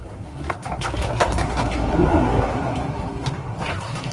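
Hands washing mud lobsters in a plastic basin of water: small splashes and drips, with a fuller slosh of water about two seconds in.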